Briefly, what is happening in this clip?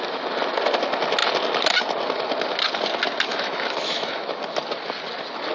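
Skateboard wheels rolling over brick paving with a steady rough rumble, broken again and again by sharp clacks of the board being popped and landing.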